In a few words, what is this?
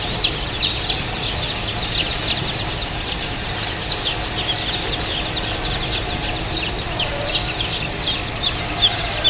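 chick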